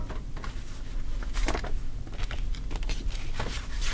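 Room tone: a steady low hum with scattered faint clicks and rustles.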